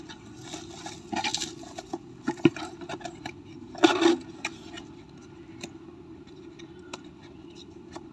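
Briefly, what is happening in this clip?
Handling noise from unboxing a replica airgun pistol: rustling of packaging and scattered clicks and taps.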